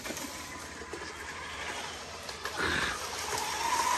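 Electric motor and gearbox of a Tamiya King Hauler radio-controlled truck driving off-road, quiet at first, with a brief louder rumble about three seconds in, then a steady whine building from about four seconds in.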